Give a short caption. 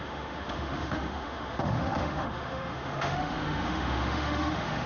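Automated side-loader garbage trucks.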